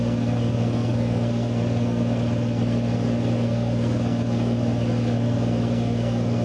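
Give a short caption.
Beechcraft Bonanza A36's six-cylinder piston engine and propeller droning steadily, heard inside the cockpit, with an even low hum that holds the same pitch and level throughout.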